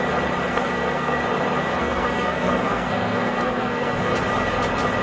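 Metal lathe running at about 250 RPM while a freshly sharpened twist drill bores into aluminium: a steady machine sound with a thin high tone. The drill is cutting evenly, with chips coming off both flutes, the sign that both cutting edges are sharpened alike.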